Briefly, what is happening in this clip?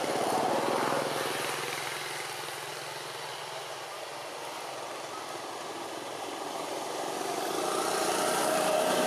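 Two motor vehicles passing by, each swelling and fading away.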